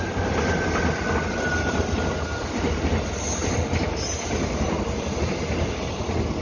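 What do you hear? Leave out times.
Seven-car Mugunghwa-ho passenger train hauled by an electric locomotive passing at speed, its wheels rumbling steadily on the rails.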